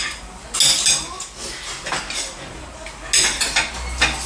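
Metal utensils clinking and scraping against stainless steel bowls at a meal table, in scattered sharp knocks, the loudest just under a second in.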